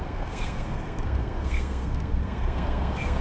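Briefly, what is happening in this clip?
Wind buffeting an outdoor microphone in a steady low rumble over an even wash of noise.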